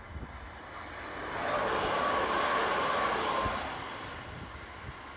Soundscapes > Urban
The sound of a passing tram recorded on a phone in Tampere
field-recording, Tram, railway